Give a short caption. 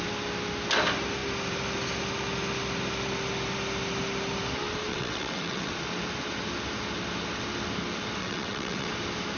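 JCB 3CX loader backhoe's diesel engine running steadily while the backhoe hydraulics are worked, with a steady whine that steps slightly up and down in pitch as the hydraulics are moved.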